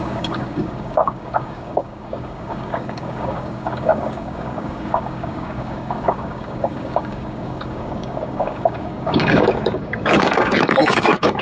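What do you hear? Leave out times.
Four-wheel-drive vehicle's engine running low and steady as it crawls over a rough dirt trail, with scattered knocks and rattles from the vehicle.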